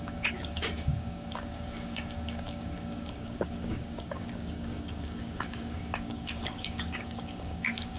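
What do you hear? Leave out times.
Cat eating wet pâté-style food from a stainless steel bowl: faint, irregular chewing and smacking clicks over a low steady hum.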